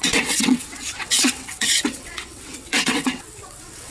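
Metal spatula scraping and knocking against a large aluminium pot as cooked rice is dished out onto a metal plate: a run of sharp clinks and scrapes that stops about three seconds in.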